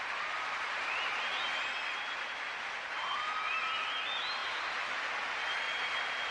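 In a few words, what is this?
ambience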